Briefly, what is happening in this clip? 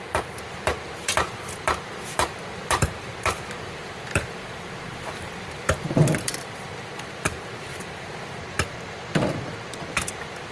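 Axes chopping and splitting firewood.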